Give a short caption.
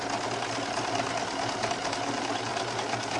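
Domestic electric sewing machine stitching a buttonhole.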